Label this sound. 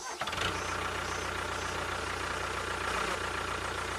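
engine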